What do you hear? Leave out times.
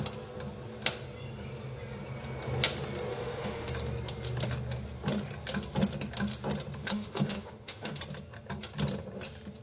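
Irregular clicks and light metallic knocks of a wrench and plastic-and-metal fittings being worked by hand, tightening an RO filter's feed-water valve onto the cold-water outlet, over a low steady hum.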